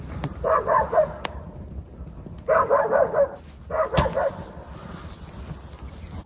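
Animal calls in three short bursts, with a sharp click about four seconds in.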